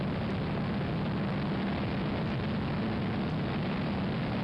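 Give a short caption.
Steady drone of an AT-6 Texan's Pratt & Whitney R-1340 Wasp radial engine and propeller in cruise, heard from inside the cockpit together with airflow noise.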